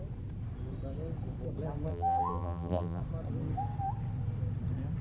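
Baby macaque giving two short, clear coo calls, each a single note that steps up in pitch, about a third of the way in and again about a second and a half later. A steady low background noise runs underneath.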